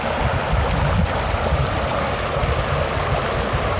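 Shallow river running over a gravel bed: a steady rush of flowing water.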